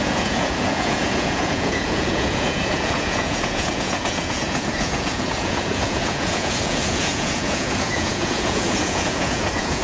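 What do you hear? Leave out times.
Freight train cars rolling past close by: a steady rumble and clatter of wheels on the rails.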